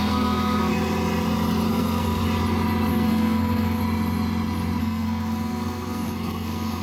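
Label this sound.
compact track loader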